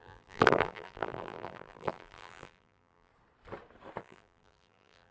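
Rustling and crinkling of packaging being handled in a cardboard merchandise box, loudest about half a second in, followed by a couple of small knocks.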